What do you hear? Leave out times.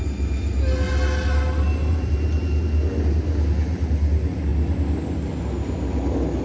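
Two EMD SD40-2R diesel locomotives rumbling past at a grade crossing.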